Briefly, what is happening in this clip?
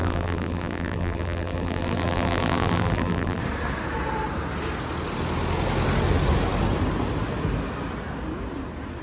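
Street traffic.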